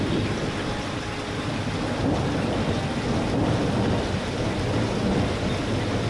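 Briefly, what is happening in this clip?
Steady rain falling, an even, unbroken wash of sound weighted toward the low end, with no single drops or claps standing out.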